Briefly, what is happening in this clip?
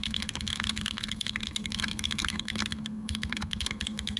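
Continuous typing on a Wilba.Tech Thermal mechanical keyboard fitted with H1 switches lubed with Krytox 205g0 and filmed, GMK keycaps on an aluminium plate: a dense run of keystrokes with a few short pauses.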